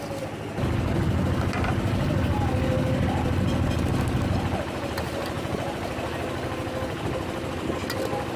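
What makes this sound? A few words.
gas burner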